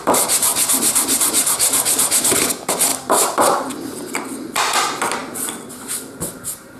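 Sanding sponge rubbed briskly back and forth over a small laser-cut wooden part, about five scratchy strokes a second, sanding off stray graphite pencil marks. The strokes stop about two and a half seconds in, followed by a few light knocks and a hand brushing across the tabletop.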